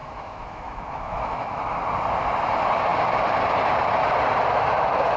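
Great Planes Kunai radio-controlled warmliner flying in, a rushing sound that grows steadily louder over about four seconds and then holds.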